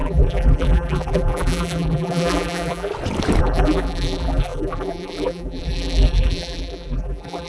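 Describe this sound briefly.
A person breathing hard in irregular gasps, with water trickling and splashing and a low rumble of wind or handling noise.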